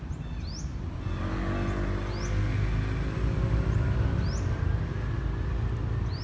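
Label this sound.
bird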